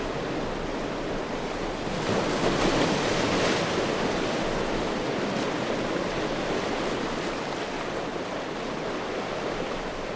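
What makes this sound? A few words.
ocean waves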